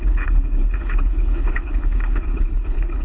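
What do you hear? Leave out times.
Wind buffeting the microphone and tyre rumble from a bicycle rolling along an asphalt trail.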